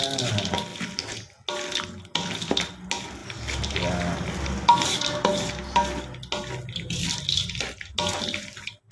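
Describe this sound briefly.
Wooden spatula stirring fried anchovies and peanuts through thick chilli sambal in a wok, with wet mixing and scraping sounds. It comes in several stretches broken by brief silences.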